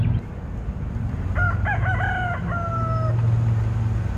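A rooster crowing once: a few short notes followed by a long held note that falls slightly, over a steady low hum.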